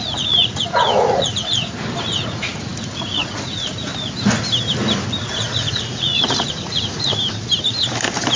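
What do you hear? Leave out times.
Chicks peeping rapidly and continuously.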